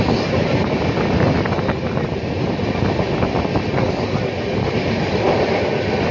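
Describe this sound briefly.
A train running along the track, heard from aboard: a steady rumble and rattle of the coach, with occasional sharp clicks from the wheels and running gear.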